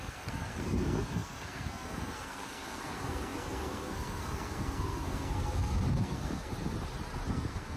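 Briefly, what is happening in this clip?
Outdoor background noise with wind buffeting the microphone, swelling in several irregular low rumbles.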